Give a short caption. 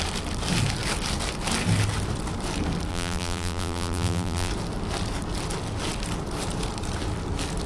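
Disposable plastic gloves crinkling.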